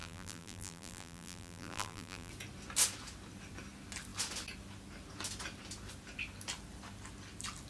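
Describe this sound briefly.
Close-miked chewing and mouth sounds of a person eating fried rice by hand, with scattered wet clicks and smacks.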